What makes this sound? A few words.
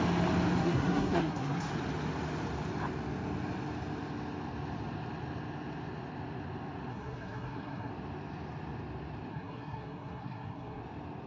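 truck engine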